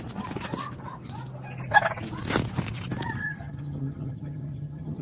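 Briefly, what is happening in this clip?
Photobook pages being turned and handled: soft, scattered paper rustles and flicks.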